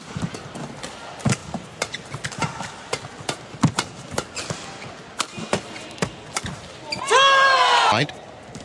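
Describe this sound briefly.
Badminton rally in an arena.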